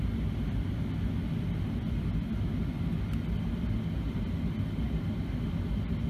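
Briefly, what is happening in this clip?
Steady cabin noise of a Boeing 737-700 on approach: the drone of its CFM56-7B engines and the rush of air along the fuselage, heard from a window seat beside the wing.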